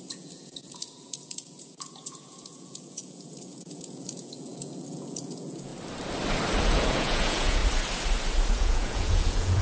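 Water dripping at irregular intervals over a quiet hiss. About six seconds in, a loud rush of sea surf and wind with a deep rumble takes over.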